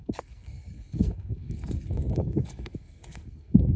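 Footsteps on dry, cracked field soil, walking along rows of young maize, an uneven series of dull steps with the loudest one near the end.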